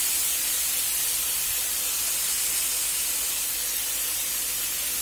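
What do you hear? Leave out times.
Chicken leg pieces sizzling in a frying pan of fried onion, ginger and garlic paste masala: a steady hiss that fades slightly.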